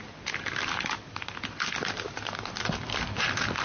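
Clear plastic packets of sticker sheets crinkling as they are handled and flipped through, in irregular crackles, the sharpest a little under two seconds in.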